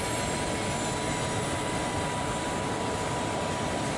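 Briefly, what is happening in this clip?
Steady jet turbine noise: a constant whine over a broad rush.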